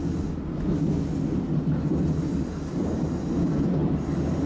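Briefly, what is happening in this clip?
Tobu 10030-series electric train running on the rails, heard from the front of the train.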